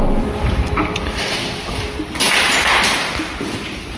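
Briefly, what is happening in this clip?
Footsteps and handheld-camera handling noise in an empty, bare room: mostly quiet.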